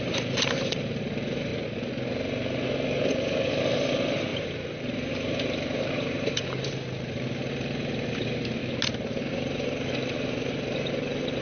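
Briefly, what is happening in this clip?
ATV engine running at low trail speed.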